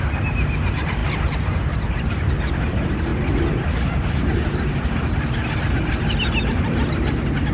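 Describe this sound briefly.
Large mixed flock of shorebirds and waterbirds calling together: a dense, continuous chatter of many short overlapping calls over a steady low rumble.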